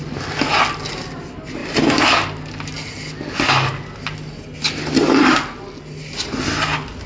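A coarse, crumbly methi laddu mixture of ground fenugreek, flour, chopped nuts, jaggery and ghee is turned over by hand in a metal pot. It makes a scraping, rustling stroke about every second and a half.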